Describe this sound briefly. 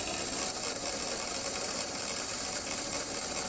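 Small battery-powered electric motor of a Meccano model chainsaw running steadily, driving its metal chain and gears.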